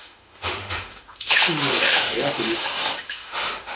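Bath water splashing and sloshing in a tub as a toddler plays with a plastic cup, with a voice rising and falling in pitch over the splashing for about a second in the middle.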